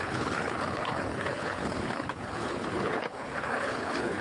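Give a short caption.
Skateboard wheels rolling over pavement, with several sharp clacks of the board popping and landing.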